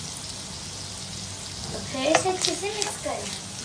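Minced meat (keema) sizzling steadily in oil in a kadhai over a low flame while a wooden spatula stirs it, with a few sharp scrapes about two seconds in.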